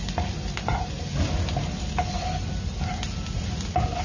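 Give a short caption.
Sliced onions and cashews sizzling in a frying pan while a wooden spatula stirs them. The spatula scrapes and taps against the pan in irregular strokes over a steady frying hiss.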